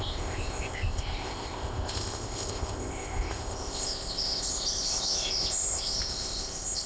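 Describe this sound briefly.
Outdoor ambience with small birds singing, repeated high chirps and trills, over a steady low rumble.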